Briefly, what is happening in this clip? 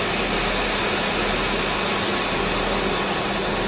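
ICE T electric multiple unit rolling slowly into a station platform, with a steady hum underneath.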